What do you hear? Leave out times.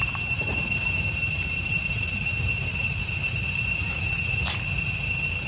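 Steady high-pitched insect chorus, an unbroken drone at two or three even pitches, over a low rumble.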